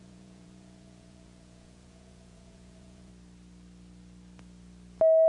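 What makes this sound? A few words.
electrical hum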